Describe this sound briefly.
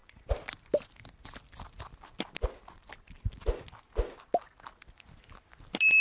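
Rabbit chewing greens close up.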